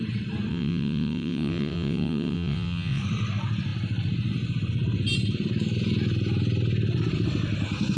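Motorcycle and car engines running in dense, slow-moving traffic, a steady low drone close by. A brief high squeal comes about five seconds in.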